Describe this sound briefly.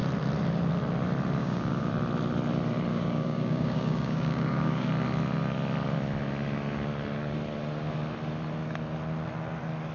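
Several small racing-kart engines running together as the pack approaches, passes and draws away: overlapping engine notes rise and fall with the revs.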